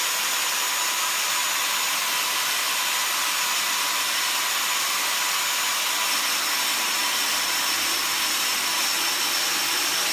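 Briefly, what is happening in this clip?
KRAIS PanelMill-PF tube-end milling machine starting up and running steadily, its rotating head with three carbide inserts cutting Inconel cladding off a 2.5-inch tube.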